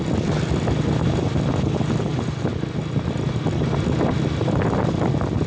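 Honda Tiger's single-cylinder four-stroke engine running steadily while the motorcycle is ridden, with wind buffeting the microphone.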